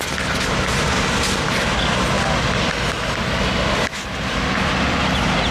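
A brood of baby poultry peeping in a heat-lamp brooder, short high peeps scattered over a steady low background rumble.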